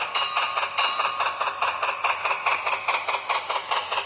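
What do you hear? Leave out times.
Model train running by on sectional track.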